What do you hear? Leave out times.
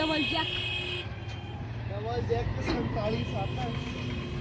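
Vehicle engines running with a low, steady rumble, and voices talking in the background.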